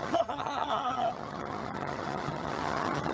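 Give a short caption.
Ocean surf breaking and washing up on a sandy beach, a steady rushing noise, with wind buffeting the microphone.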